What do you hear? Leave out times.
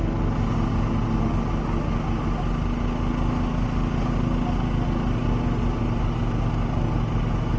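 An engine running steadily at constant speed, without a break or change in pitch, from machinery working the concrete pour.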